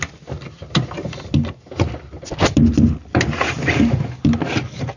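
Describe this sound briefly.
Irregular hard plastic knocks and clunks as a refrigerator's ice-maker auger is pried up and pulled loose from its housing.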